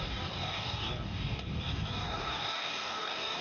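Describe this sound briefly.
Lockheed Martin F-35A's single Pratt & Whitney F135 turbofan.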